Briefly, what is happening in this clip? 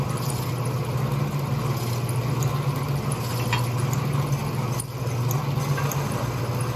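Vertical bandsaw cutting through a steel mounting plate.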